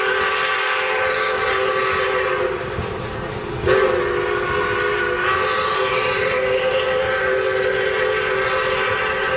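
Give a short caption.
Steam whistle of Pere Marquette 1225, a 2-8-4 Berkshire steam locomotive, blowing four long chime blasts, the first dropping in pitch as the engine goes by. Between and under the blasts the passenger cars roll past with a clickety-clack.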